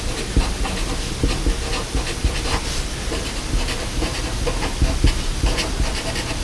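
Felt-tip marker writing on paper: faint, irregular scratchy strokes.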